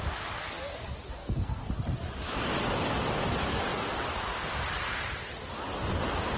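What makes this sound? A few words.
waves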